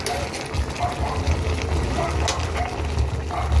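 Broth bubbling and sizzling in the pan around a whole chicken and small potatoes, over a low steady hum, with a single click about two and a half seconds in.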